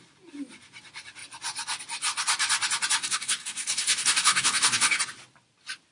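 Paintbrush scrubbing paint onto a stretched canvas in rapid back-and-forth strokes, growing louder and stopping about five and a half seconds in, followed by a couple of short single strokes.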